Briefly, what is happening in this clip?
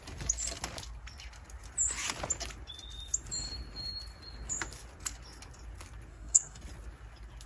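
Birds at a backyard feeder: a few short, high chirps and a brief whistled note, with scattered faint clicks and taps, over a low steady rumble.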